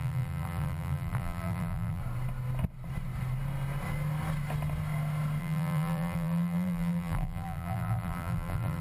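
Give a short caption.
Engine of a mid-engine car, heard from on top of its louvered engine lid, working hard through an autocross run, its revs climbing and dropping as it accelerates and lifts between corners.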